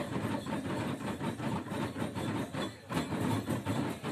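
Small hand-held tihar drums of the Likurai dance beaten together by a line of women dancers, a fast, dense rhythm of strikes with a brief dip about three seconds in.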